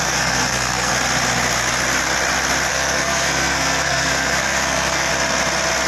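Mahindra 575 DI tractor's four-cylinder diesel engine running steadily under heavy load, straining to pull a loaded sugarcane trolley out of wet, soft ground.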